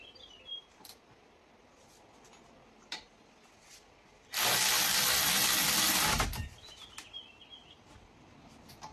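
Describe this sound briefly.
Rapid clicking in two short runs.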